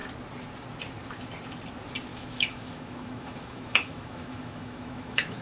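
Wet mouth clicks and smacks of chewing on a cheese-sauce-covered fried turkey leg: about six short, sharp ones spread a second or so apart, over a faint steady hum.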